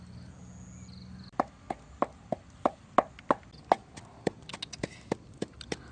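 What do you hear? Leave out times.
Pestle pounding in a mortar by hand.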